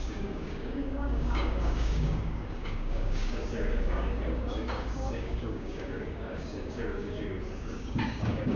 Cafe Voices, Great Malvern, Worcestershire, UK - Cafe
The sounds of a pleasant cafe.
MixPre 3 with 2 x Rode NT5s in a rucksack.